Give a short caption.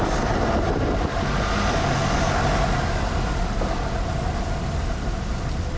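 Strong gusty wind buffeting the microphone: a loud, dense, steady rush of noise, heaviest in the low end.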